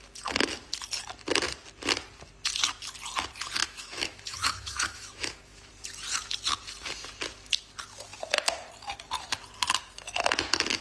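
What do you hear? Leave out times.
Hard round balloon ice being bitten and chewed in the mouth: a dense, irregular run of sharp crunches and cracks that goes on without a break.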